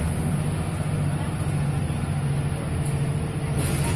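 Scania L94UB city bus's diesel engine running, a steady low drone heard from inside the passenger cabin. A hiss comes in near the end.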